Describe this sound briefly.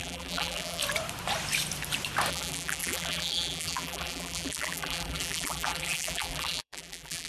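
Footsteps wading through shallow floodwater, sloshing and splashing irregularly, with trickling and dripping water.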